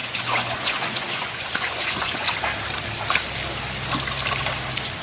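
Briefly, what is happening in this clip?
Hands swishing and rubbing vegetables in water in a large aluminium basin: steady sloshing and trickling with many small splashes and light knocks of cucumbers and limes against each other and the metal.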